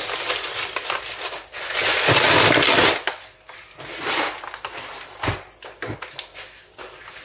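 Plastic grocery packaging rustling and crinkling as items are handled and set down on a counter, loudest about two seconds in, with a few small knocks later.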